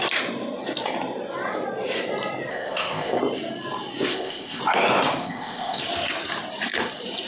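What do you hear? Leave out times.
Close-miked eating sounds: chewing and crunching of fried food, with clicks of a fork against the plates and board scattered throughout.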